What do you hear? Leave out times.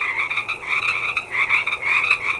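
A chorus of frogs calling, many high-pitched pulsed calls overlapping in a continuous din.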